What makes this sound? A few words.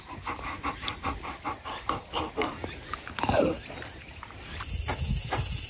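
dog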